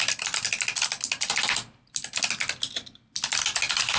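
Fast typing on a computer keyboard, in three quick runs of keystrokes with brief pauses between them.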